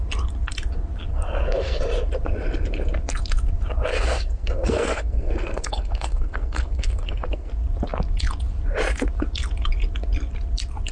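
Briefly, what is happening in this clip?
A person biting into and chewing a pastry, a run of many small sharp crackles and mouth clicks with a few longer, softer chewing sounds in between.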